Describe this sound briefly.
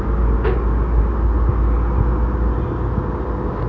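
Steady machine hum with a constant tone and low rumble, with scattered faint clicks now and then.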